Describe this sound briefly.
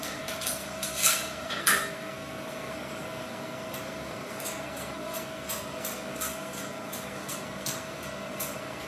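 Metal clinks and knocks of hand tools against a crankshaft and its clamps on a balancing machine.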